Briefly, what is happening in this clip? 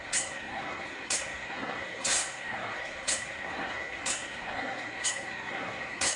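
Circular-blade sharpening machine running: a steady motor hum with a constant high whine and a regular mechanical pulse.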